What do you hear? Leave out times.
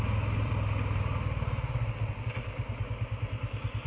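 Motorcycle engine running steadily while riding.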